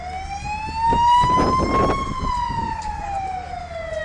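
Emergency vehicle siren wailing: one slow sweep that rises in pitch for about two seconds, then falls again. A burst of loud rushing noise comes about a second in and is the loudest part.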